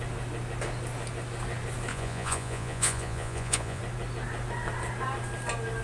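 Steady low hum with a few light clicks in the first half, then a faint, drawn-out animal call from about two-thirds of the way through to the end.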